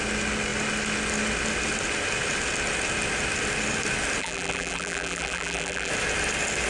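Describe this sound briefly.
Croissant dough sizzling and crackling inside a rotating waffle maker, a steady rain-like patter of frying.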